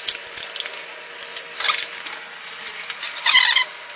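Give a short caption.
Hands working on a Honda Grom's plastic body panels and wiring connectors: scattered clicks, taps, rustles and squeaks, with a few louder rattles of the panels, as a turn-signal connector is plugged in and the fairing is fitted.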